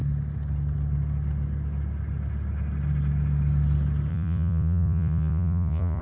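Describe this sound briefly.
Low, steady hum of a bass boat's electric trolling motor, stepping up and down and growing louder.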